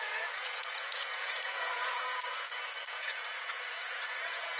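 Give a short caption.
Small scattered ticks and scratches of a toothbrush and pick working over motorcycle carburetor parts in a steel tray.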